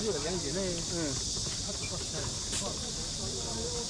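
Busy street-market ambience: a steady, high-pitched insect drone over people's voices talking close by, the voices strongest in the first second or so.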